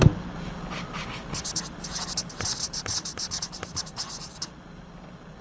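Two sharp clicks, then about three seconds of rapid, irregular dry scratching ticks over a faint low steady hum.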